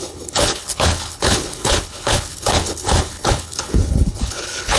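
A cooked Kerala parotta being beaten by hand to open up its flaky layers: a steady run of slaps, about two a second.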